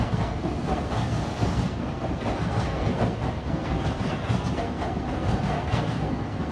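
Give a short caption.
E259 series Narita Express electric train pulling away and gathering speed: its motors whine, rising slowly in pitch, while the clickety-clack of the wheels over rail joints grows steadily louder.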